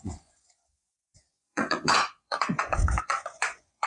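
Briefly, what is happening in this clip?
Hard household objects clinking and clattering as they are handled: two light knocks.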